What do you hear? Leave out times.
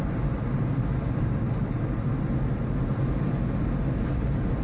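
Car driving at a steady speed: a steady low drone of engine and tyre noise, heard from inside the car.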